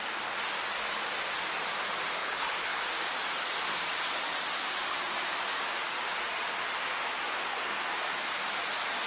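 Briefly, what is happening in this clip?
Cave stream water splashing and running over rocks close by, a steady rushing sound.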